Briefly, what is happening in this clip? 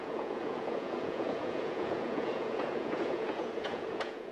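Train cars rolling along the track: a steady rumble of wheels on rail with the clickety-clack of wheels crossing rail joints, the clicks coming at uneven intervals.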